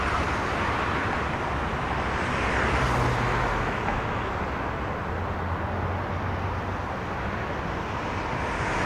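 Steady night-time city traffic noise, swelling briefly as a vehicle passes about three seconds in and again near the end.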